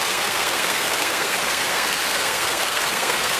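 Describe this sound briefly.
Medium-sized waterfall: water falling and splashing without a break, a steady hiss with little deep rumble.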